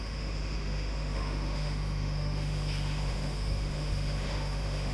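A steady low hum with a faint background hiss, and a few faint brief sounds over it.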